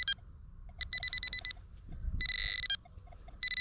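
Handheld metal-detecting pinpointer beeping as it is probed through loose soil in a dig hole: a few short beeps, a quick run of rapid pulses, then two longer steady tones, signalling metal close to its tip.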